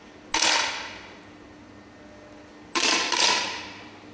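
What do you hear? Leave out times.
Sharp cracks of 10 m air rifle shots, each ringing out in the hall's reverberation.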